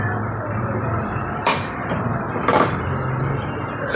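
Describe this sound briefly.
Metal spoon and fork clinking against a ceramic soup bowl and plate: a few scattered sharp clinks.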